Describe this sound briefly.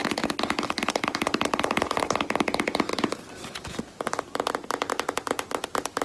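Fingers tapping and scratching a small plastic tub of slime, making dense, rapid crackling clicks in long runs.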